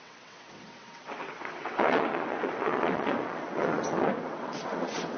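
Steady rain falling, then a long peal of thunder that breaks out about a second in, is loudest soon after, and rolls on unevenly over the rain.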